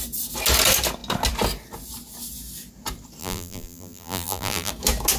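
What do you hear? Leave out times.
Irregular clicks and knocks of a GeForce GTX 1660 Ti graphics card and its metal bracket being handled and lined up with the PCIe slot inside a desktop computer case.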